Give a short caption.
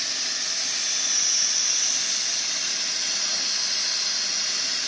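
Milling machine end mill cutting pockets into a stainless steel roll.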